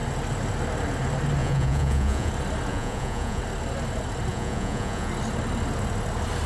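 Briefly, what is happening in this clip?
Car engine running steadily, heard close in the engine bay.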